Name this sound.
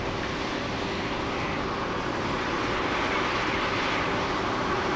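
jet airliner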